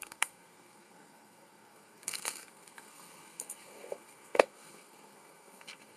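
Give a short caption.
Clear plastic wrapping around two phone batteries crinkling and tearing in bursts as they are handled, with a few sharp clicks and knocks.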